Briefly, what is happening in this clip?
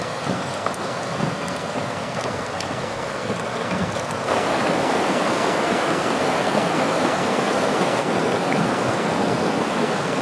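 Steady rain heard as an even hiss across several shots.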